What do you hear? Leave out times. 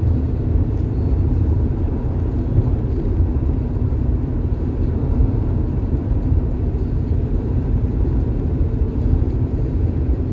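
Steady road noise inside a car's cabin at highway speed: a low, even rumble of tyres and engine.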